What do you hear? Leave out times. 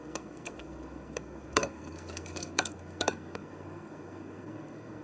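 Light clinks and taps of a blender jug against a glass measuring jug as thick blended citrus pulp is poured across.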